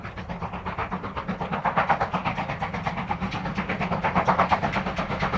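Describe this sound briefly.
A steam locomotive hauling a passenger train under heavy steam.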